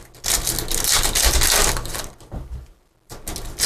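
Trading card packs and cards being handled by hand: foil pack wrappers crinkling and cards rustling and sliding against each other in short irregular spurts, with a brief pause about three seconds in.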